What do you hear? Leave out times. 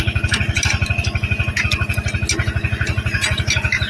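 Sharp metal clicks of a spanner working the tappet adjuster on a power tiller's diesel engine during tappet setting, a few scattered through.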